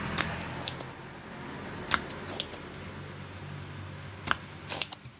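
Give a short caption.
Spring-loaded desoldering pump snapping and clicking, about a dozen sharp, irregularly spaced clicks, as solder is sucked from a slide potentiometer's pins on a mixer circuit board.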